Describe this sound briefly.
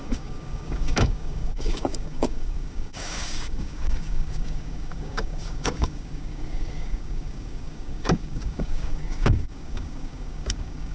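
Sharp plastic clicks and knocks from car interior trim being handled, including the sun visor's vanity mirror cover.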